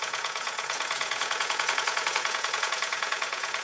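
Treadle-driven sewing machine running fast and stitching fabric: a rapid, even mechanical clatter.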